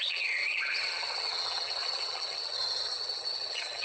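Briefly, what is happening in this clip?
Nature ambience: a steady high insect trill.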